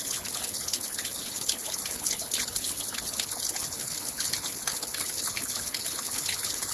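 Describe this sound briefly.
Water trickling steadily, with many small drips and splashes.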